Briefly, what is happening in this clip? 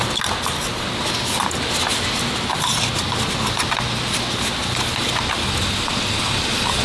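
Irregular sharp plastic clicks and taps from engine wiring-harness connectors and wires being handled and unplugged, over a steady low hum.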